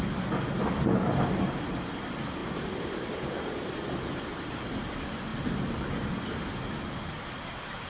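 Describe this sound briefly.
Steady rain with rolling thunder.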